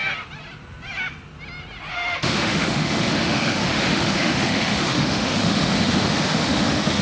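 Rising tidal water rushing and churning through a rocky river channel, a steady loud rush that cuts in suddenly about two seconds in. Before it there are only a few faint calls.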